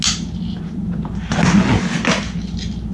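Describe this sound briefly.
Cardboard packaging and plastic-wrapped tools being handled: several scattered sharp clicks and crackles.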